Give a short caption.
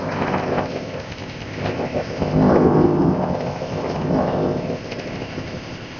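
Small motorcycle engine running steadily with road and wind noise while riding, its pitch and loudness shifting as it slows and picks up again.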